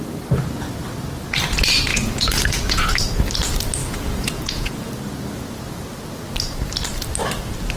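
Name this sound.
slime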